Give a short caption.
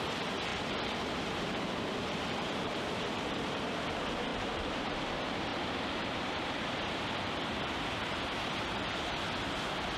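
Ocean surf washing onto a sandy, rocky beach: a steady, even rush of noise with no single wave break standing out.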